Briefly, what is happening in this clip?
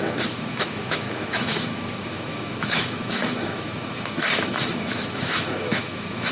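Sheets of printer paper crinkling and rustling in irregular sharp crackles as a kitten paws and scratches at them.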